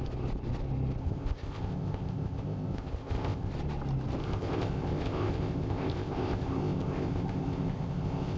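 Yamaha YBR125's single-cylinder four-stroke engine running steadily under load on a climb up a dirt road, with scattered light knocks and rattles from the rough surface.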